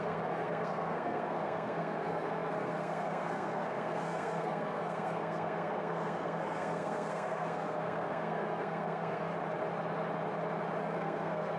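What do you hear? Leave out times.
Diesel engine of a KiHa 200 railcar running at a steady, unchanging pitch, heard inside the passenger cabin from the seat directly above the engine with the windows shut.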